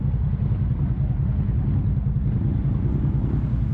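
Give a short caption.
ATV engine running steadily while riding, with wind noise on the microphone.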